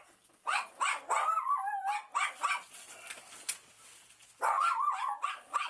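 A dog yipping and barking in two bouts of high, wavering cries, one starting just under a second in and another near the end.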